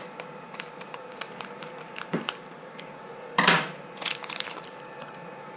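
Plastic parts packets being handled on a workbench: light crinkling and scattered small clicks, with one louder rustle about three and a half seconds in. A faint steady hum runs underneath.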